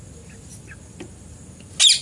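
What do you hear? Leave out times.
Rose-ringed parakeet squawking: four shrill calls in quick succession, each sliding down in pitch.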